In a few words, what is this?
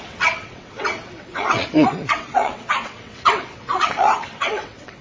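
dog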